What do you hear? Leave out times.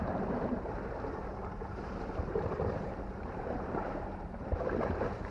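Sea washing against rocks, with wind on the microphone, and a few brief handling sounds from the fishing line and rod.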